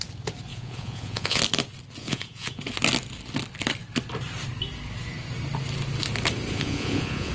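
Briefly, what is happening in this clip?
Unpacking noise: black plastic packing wrapped around a cardboard box crinkling and tearing under the hands.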